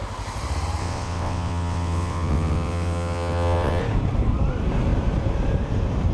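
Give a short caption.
Kawasaki Ninja 300's parallel-twin engine running as the bike is ridden, over a steady rush of wind and road noise.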